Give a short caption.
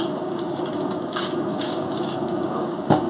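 Scattered light clicks, knocks and rustles of food being handled during burger assembly.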